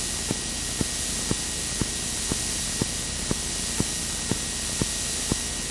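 Steady tape-like hiss and low hum with a sharp click about twice a second at a perfectly even rate: background noise with no live sound, typical of a transferred silent home movie.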